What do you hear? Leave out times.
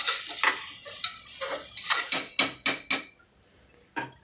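Steel spatula scraping and clanking against the inside of an aluminium pressure cooker as onions and tomatoes frying in oil are stirred.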